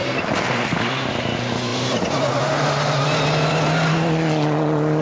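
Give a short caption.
Rally car engine at high revs.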